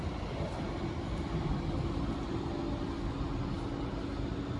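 Steady hum and whir of a coffee vending machine's built-in cooling unit running, with a low steady tone setting in about a second in.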